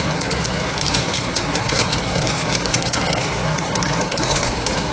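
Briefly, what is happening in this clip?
Window tint film being peeled off a tractor cab's glass.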